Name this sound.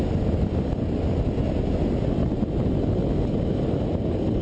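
motorcycle wind noise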